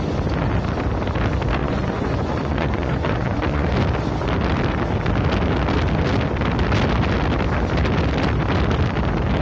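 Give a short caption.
Loud wind buffeting the microphone from the open side of a moving Yoga Express passenger train, over the train's steady running noise.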